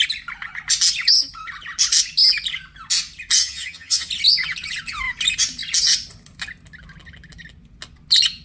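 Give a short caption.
Budgerigars chattering and warbling in fast runs of chirps mixed with short squawks.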